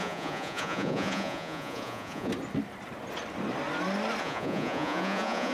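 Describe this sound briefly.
Rally car engine heard from inside the cabin.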